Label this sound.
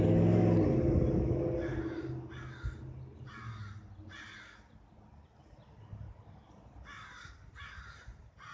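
vehicle, bird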